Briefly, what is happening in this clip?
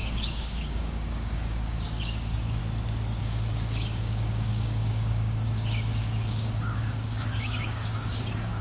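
Wild birds chirping and calling.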